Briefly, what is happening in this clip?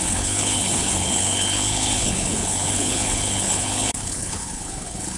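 Dirt bike engine heard from on board, pulling away and accelerating along a gravel track. The engine note steps up and down several times as the throttle and gears change.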